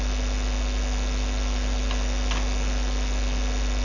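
Steady electrical mains hum on the microphone, with two faint clicks about half a second apart midway through: two computer keystrokes, one deleting a character and one typing the next.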